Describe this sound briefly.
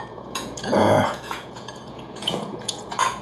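Metal spoons and chopsticks clinking against stainless-steel rice bowls and ceramic soup bowls while eating, in many short scattered clicks.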